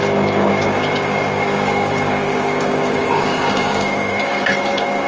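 Electric pottery wheel running with a steady hum and a thin high whine, while wet hands squeeze and slide over a large hump of clay being coned up for centring, giving a soft, watery swishing. Two small sharp knocks near the end.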